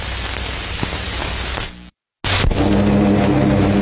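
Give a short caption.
Old film soundtrack hiss with a few crackles.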